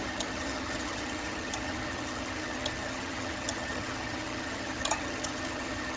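Computer mouse clicking, about seven sharp clicks at uneven intervals, two of them close together near the end, over a steady low electrical hum.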